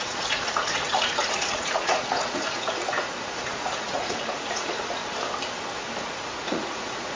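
Chicken broth pouring from a carton into a glass measuring cup as it fills, over the crackle of vegetables sizzling in a pan. A single knock near the end as the carton is set down on the wooden counter.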